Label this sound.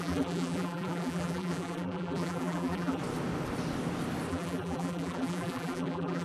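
aerosol spray can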